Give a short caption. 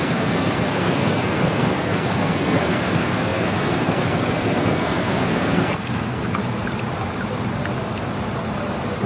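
Flowing river water rushing in a steady, loud wash of noise.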